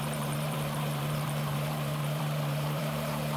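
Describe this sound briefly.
Genesis CE autogyro's engine running steadily with its pusher propeller turning, held at about 2900 rpm while the prerotator spins the main rotor up (pre-spin before takeoff).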